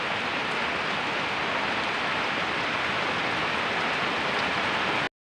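Heavy rain pouring steadily on oil palms and waterlogged ground, a dense even hiss. It cuts off abruptly near the end.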